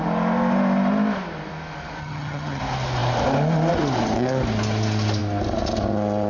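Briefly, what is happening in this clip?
Rally cars passing one after another on a gravel special stage, each engine revving hard, with the pitch climbing and dropping repeatedly through gear changes and lifts off the throttle in the corner.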